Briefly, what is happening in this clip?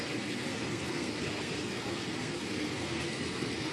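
Case IH 2366 combine harvesting corn, heard from inside the cab: a loud, steady drone of the engine and threshing machinery with a constant low hum, while shelled corn pours into the grain tank behind the cab.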